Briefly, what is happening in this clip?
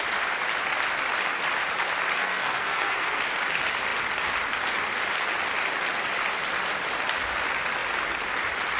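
A concert hall audience applauding steadily after an orchestral performance.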